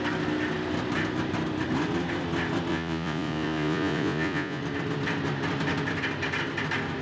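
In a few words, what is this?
snowmobile engine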